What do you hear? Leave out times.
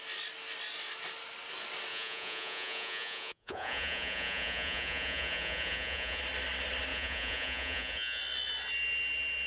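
Handling clicks.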